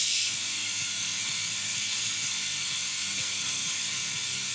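SEB pressure cooker's valve venting steam in a loud, steady hiss as the pressure is let out before the lid is opened. The hiss eases right at the end.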